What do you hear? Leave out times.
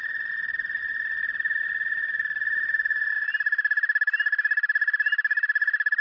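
Loud chorus of frogs calling from a small mud hole.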